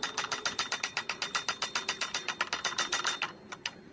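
Rapid, evenly spaced sharp knocks, about ten a second, as a mallet taps the crankshaft end of a small four-stroke pump engine to knock its flywheel loose. The knocking stops about three and a half seconds in.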